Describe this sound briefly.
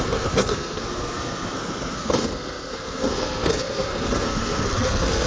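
Sled rolling fast down a toboggan track: a loud, steady rumble with a hum that wavers in pitch, and occasional knocks as it runs through the chute.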